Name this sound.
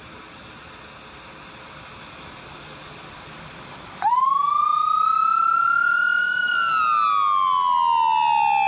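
fire engine siren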